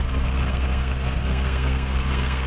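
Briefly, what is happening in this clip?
John Deere 7800 tractor's six-cylinder diesel engine (John Deere 6076) running steadily at idle.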